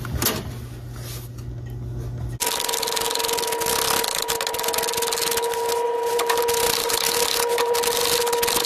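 Wrench working the 11 mm downpipe bolts on the turbo of a 7.3 Power Stroke: quick metallic clicking and scraping that starts suddenly about two and a half seconds in, over a steady mid-pitched tone.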